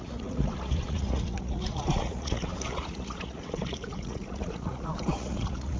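Wind buffeting the microphone over water lapping and splashing at the side of a small boat, where a mesh keep net of fish is being worked in the water.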